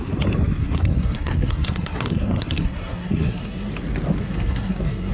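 Wind buffeting the microphone over a steady low rumble, with a quick, irregular run of light clicks between about one and three seconds in.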